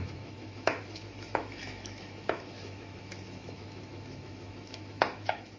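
Wooden spoon stirring flour into liquid in a glass mixing bowl, knocking against the glass about six times over a steady low hum. The sound cuts off suddenly near the end.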